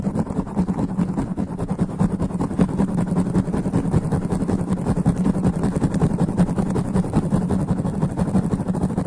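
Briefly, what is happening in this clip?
Long fingernails scratching fast over a microphone's sponge cover, right at the capsule.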